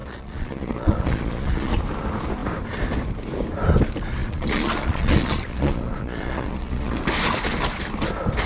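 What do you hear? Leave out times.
YT Capra full-suspension mountain bike riding down a rough forest dirt trail: the tyres run over dirt and roots and the bike rattles and knocks irregularly over the bumps, with wind buffeting the microphone.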